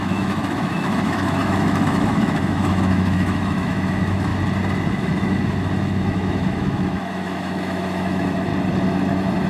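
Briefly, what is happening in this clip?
Kubota DC70 Plus rice combine harvester running while it cuts and threshes standing rice: a steady diesel engine drone over the whir of the threshing machinery, its low hum rising and falling slightly.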